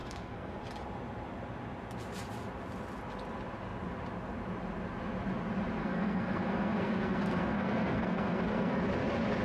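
Freight train of loaded double-deck car-carrier wagons hauled by an electric locomotive, approaching and passing. The rumble and wheel noise grow steadily louder through the second half.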